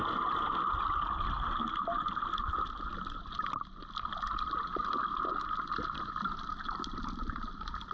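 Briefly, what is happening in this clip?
Sea water heard through a camera held underwater while snorkeling: a muffled churning rumble with gurgles and small clicks.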